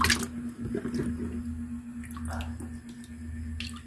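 Hands moving freshly caught fish and squid about in a container of water: wet splashing and sloshing, loudest just after the start, with a few smaller splashes later, over a steady low hum.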